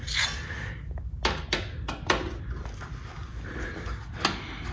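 A handful of faint, sharp clicks and taps of small parts being handled as a bolt is started by hand into a motorcycle's plastic side panel.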